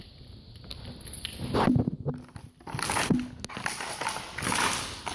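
Footsteps crunching over debris and broken floor tiles, with two sharp knocks underfoot about two and three seconds in, then a run of irregular crunching and scraping.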